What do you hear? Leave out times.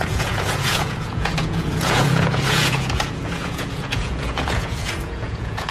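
Kraft-paper envelope crinkling and rustling as a hand works inside it, with flat cardboard boxes sliding out and being set down with light knocks.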